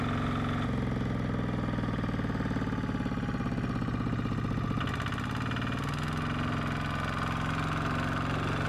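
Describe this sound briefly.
Kubota ZT155 single-cylinder diesel engine of a two-wheel walking tractor running under load as it drives its mud-caked wheels through deep mud. The engine note shifts abruptly several times.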